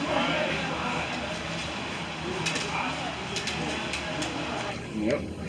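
Indistinct background voices and general room murmur, with no single clear sound standing out, and a short spoken 'yep' near the end.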